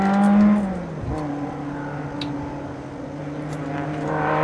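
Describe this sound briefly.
Hill-climb competition car's engine accelerating up the course.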